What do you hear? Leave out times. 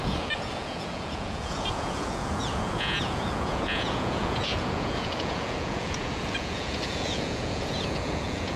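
American oystercatchers giving short, sharp piping calls again and again over a steady rushing background. These are the birds' alarm calls as they dive-bomb an intruder near their colony.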